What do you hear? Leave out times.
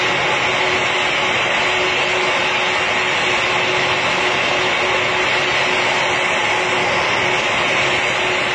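Boeing 747 jet engines running at taxi power as the airliner rolls slowly in: a steady, loud whine and rush with a constant humming tone underneath.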